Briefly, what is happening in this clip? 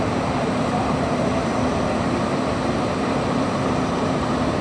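Steady, even background noise with a faint low hum underneath, unchanging throughout.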